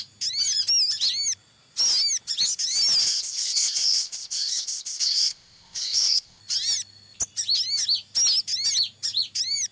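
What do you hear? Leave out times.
Sunbird lure calls: a rapid, high-pitched chattering of short arching chips in runs separated by brief pauses. The track mixes the calls of the kolibri ninja (konin) and the sogon (sogok ontong), made to draw in small birds.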